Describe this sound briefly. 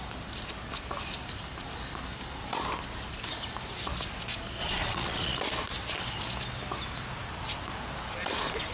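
Tennis balls struck by rackets in a baseline rally on a hard court.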